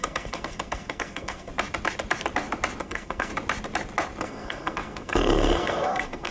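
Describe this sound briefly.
Rapid small clicks and taps of an angled forward grip's clamping screw being worked in and tightened against the airsoft rifle's lower rail, with hands handling the rifle.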